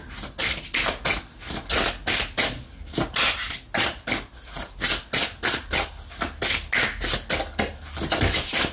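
A deck of oracle cards being shuffled by hand, with quick, even card strokes, about three to four a second.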